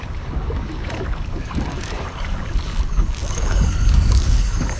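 Wind buffeting the microphone over choppy water slapping against a small boat, with scattered small knocks; the rumble grows louder for a couple of seconds near the end.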